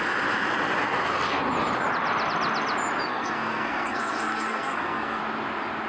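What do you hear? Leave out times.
A road vehicle passing close by.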